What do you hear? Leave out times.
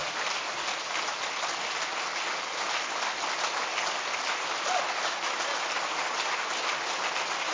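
An audience applauding, a steady, unbroken clapping that holds at an even level throughout.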